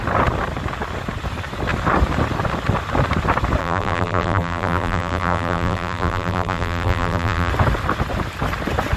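Wind buffeting the microphone over the steady wash of small waves in shallow surf, with irregular splashing as dogs run through the water.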